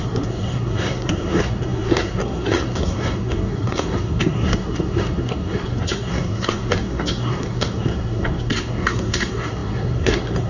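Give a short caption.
Close-up crunchy chewing of frozen black sesame seeds with passionfruit pulp: a dense, irregular run of small crisp crackles and crunches.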